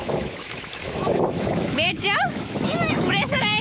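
Water gushing from a farm water pump's outlet pipe and splashing onto the ground, a steady rush that grows louder about a second in. Voices come over it twice in the second half.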